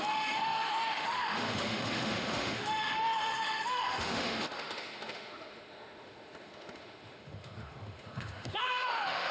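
Badminton rally: sharp racket hits on the shuttlecock, with long high-pitched calls from the spectators twice in the first half. After that comes a quieter spell, then a fresh burst of calls and squeaks near the end.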